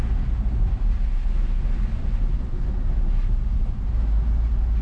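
Steady low rumble of a moving angkot minibus heard from inside its cabin: engine and road noise.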